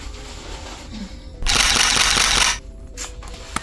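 A jacket zipper pulled up in one quick, noisy zip of about a second, with the fabric rustling. A single sharp click follows near the end.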